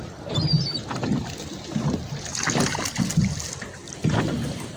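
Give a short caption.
Water slapping and sloshing against the hull of a small boat in irregular low whooshes, with wind on the microphone.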